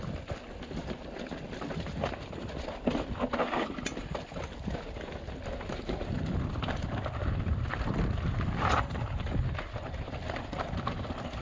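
Mountain bike rolling fast down a rocky, leaf-covered trail: tyres crunching over loose stones, with frequent knocks and rattles from the bike over the bumps. A steady low rumble of wind on the microphone runs underneath.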